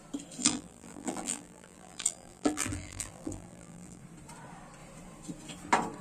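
Bread sandwiches frying in ghee on a hot tawa: scattered sharp pops and crackles, a dozen or so at uneven intervals, over a faint steady sizzle.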